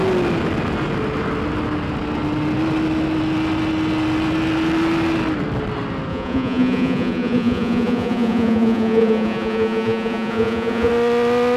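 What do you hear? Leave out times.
BMW S1000RR superbike's inline-four engine at racing speed, the revs rising and falling.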